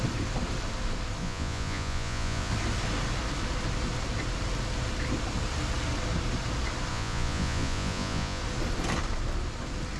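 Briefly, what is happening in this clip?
City bus driving along: steady engine and road rumble.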